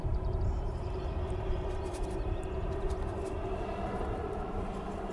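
Engine drone: a low rumble with a steady hum over it, easing off slowly, with a few faint ticks on top.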